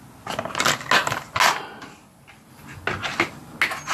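Plastic DVD thinpak cases being handled: a run of clicks and rattles, with a sharp snap about one and a half seconds in as a case is shut, then more clicks as the cases are moved about.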